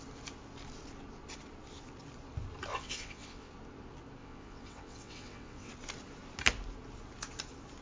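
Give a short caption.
2019-20 Panini Revolution basketball trading cards being flipped and slid through gloved hands: scattered light clicks and snaps of card edges against each other.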